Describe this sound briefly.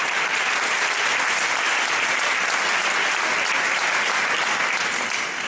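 Audience applauding steadily.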